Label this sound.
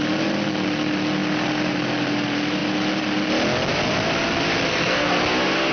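dragster engine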